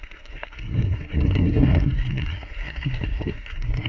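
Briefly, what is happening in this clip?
Underwater water noise around a diving spearfisher's camera.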